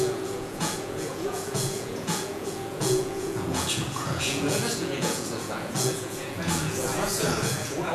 berlin, ohlauer straße: - the city, the country & me: barman, guests
barman and guests talking over over passers-by who want to use the toilet of the pub
the city, the country & me: may 1, 2012
Berlin, Germany, 1 May 2012